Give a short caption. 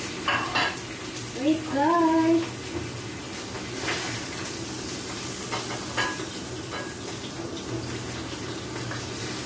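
Oil sizzling steadily in a frying pan on a gas stove, the hiss swelling now and then.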